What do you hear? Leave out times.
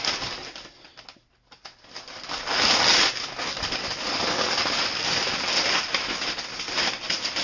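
Crumpled packing paper rustling and crinkling as it is handled and pulled out of a cardboard box.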